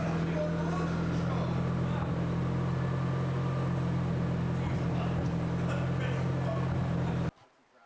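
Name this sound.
car engine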